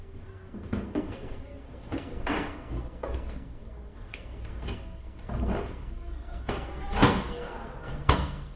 house, Ul. Vladimira Švalbe, Rovinj, Croatia - wooden stairs
12 July 2014